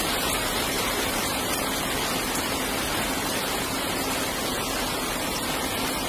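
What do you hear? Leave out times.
Steady rain falling, a constant even hiss that eases slightly over time.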